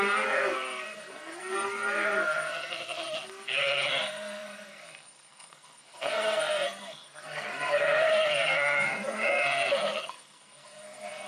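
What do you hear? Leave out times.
Young Guernsey calves bawling.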